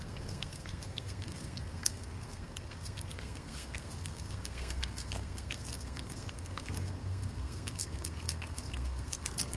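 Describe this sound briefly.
A kitten licking a creamy cat treat out of a squeeze tube.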